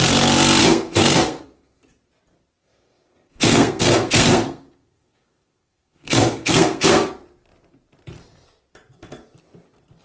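Cordless DeWalt impact driver driving a number 10 3-inch screw with a washer through a grab bar's steel flange into a tiled wall. One long run of about a second and a half, then two clusters of three quick trigger bursts as the screw is snugged down.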